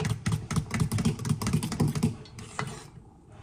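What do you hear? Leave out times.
Spatula stirring a thick peanut butter and banana batter in a mixing bowl: rapid clicking and scraping in several bursts with short pauses between them.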